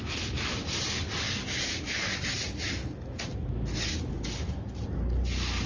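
Stiff stick broom scrubbing wet cement slurry into a concrete roof surface in quick repeated strokes, two or three a second: the rubbing stage of cement-ghotia waterproofing. The strokes pause a little past the middle, where there is one sharp click, and start again near the end.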